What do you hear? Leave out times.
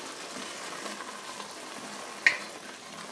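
Carrot soup simmering with a faint sizzle in a saucepan while processed cheese melts into it, stirred with a wooden spoon that knocks against the pot a few times.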